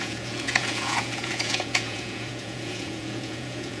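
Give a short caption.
Cardboard retail box handled and turned over in the hands: scattered light taps and rustles.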